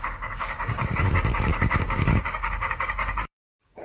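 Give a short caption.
Mixed-breed boxer-type dog panting in a steady, quick rhythm of breaths.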